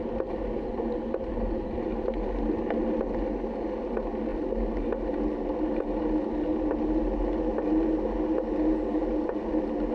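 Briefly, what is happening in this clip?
Bicycle riding on a paved road: a steady, muffled rumble of tyres and frame vibration, crossed by light ticks that come at a regular rate.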